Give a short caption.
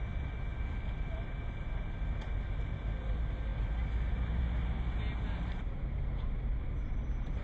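Loud, steady road-traffic rumble with the indistinct chatter of a group of people.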